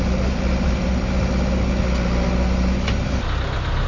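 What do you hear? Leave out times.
Kubota MU5501 tractor's four-cylinder diesel engine running steadily while pulling a trolley heaped with soil.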